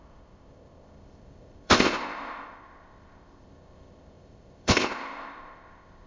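Two rifle shots about three seconds apart, each a sharp crack followed by an echo that fades over about a second.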